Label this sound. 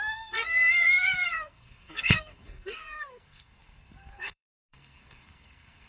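cat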